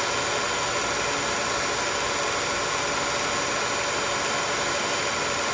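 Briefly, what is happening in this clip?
16mm film projector running steadily: an even hiss from its fan and motor, with several faint steady tones on top.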